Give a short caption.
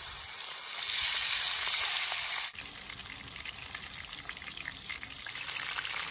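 Bangda (Indian mackerel) frying in hot oil in an open pan.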